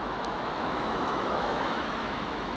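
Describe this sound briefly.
Steady, loud vehicle noise: an even rush that holds level with no distinct events.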